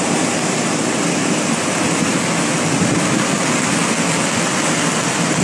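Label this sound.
waterfall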